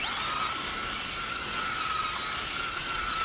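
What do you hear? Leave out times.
Traxxas Slash electric RC truck's motor and drivetrain whining: the pitch rises quickly as it accelerates, holds a steady high whine at speed.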